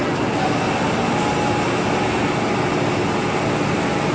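Steady hum and rush of an MTR M-train standing at an underground platform, its air-conditioning and auxiliary equipment running, with a few faint held tones over the noise.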